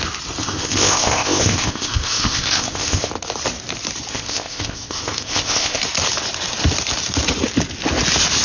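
Packaging being ripped open by hand along its tear holes, with irregular tearing and crinkling rustles throughout.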